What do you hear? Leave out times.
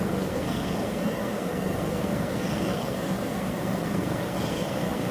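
Ragdoll cat purring faintly and steadily.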